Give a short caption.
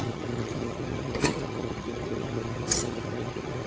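Mitsubishi 1/4-inch split-needle-bar double-needle walking-foot lockstitch machine sewing heavy fabric.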